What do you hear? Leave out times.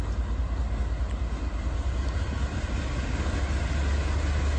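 Diesel locomotives leading CSX intermodal train I037 pass close by.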